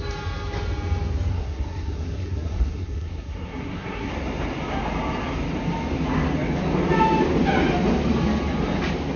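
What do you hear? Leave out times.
Steady low rumble and running noise of a moving passenger train, heard from inside the carriage.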